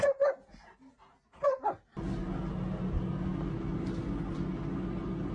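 A German shepherd gives two short vocal sounds, brief pitched whines or grumbles. About two seconds in they give way to a steady low hum.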